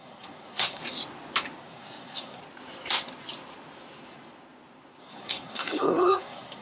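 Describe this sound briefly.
Handling noise from a multi-disc DVD digipack.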